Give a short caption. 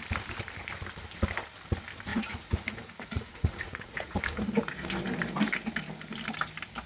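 Fried chicken pieces sizzling faintly in hot oil in a non-stick frying pan, with irregular light clicks and scrapes of a wire spider strainer and wooden spatula against the pan as the fried pieces are lifted out.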